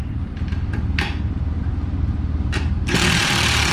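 Cordless drill/driver starting up about three seconds in and running on a stainless nylock nut, set to its lowest clutch setting to tighten it until it stops. Before that, a steady low hum with two light metallic clicks from handling the wrench and rods.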